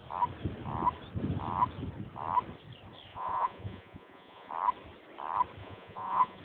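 A frog calling repeatedly: about ten short croaks, roughly one every two-thirds of a second.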